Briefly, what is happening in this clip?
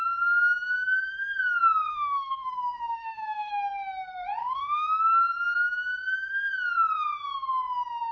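Police car siren sounding in a steady wail.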